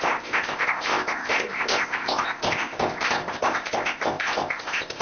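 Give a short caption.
Audience clapping after a piece.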